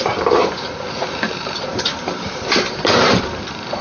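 A metal ladle knocking and scraping in a wok as stew is served onto a plate: a sharp clink about half a second in, then a louder clink and a brief scrape a little under three seconds in.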